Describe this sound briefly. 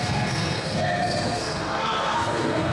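The echoing sound of a youth basketball game in a large gym: voices of spectators and players calling out over one another, with a basketball dribbling on the hardwood court.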